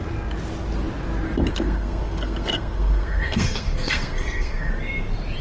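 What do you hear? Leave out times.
A ceramic jar and its bat knock and scrape as they are set into a fibre-lined oil-drum kiln, with birds chirping.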